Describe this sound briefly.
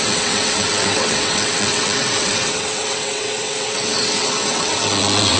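CNC lathe cutting a metal workpiece: steady machine running with a hiss of coolant spray. Its hum changes several times as the cut goes on.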